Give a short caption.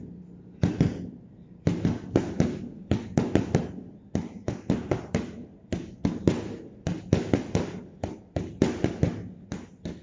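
Boxing gloves punching a hanging heavy bag.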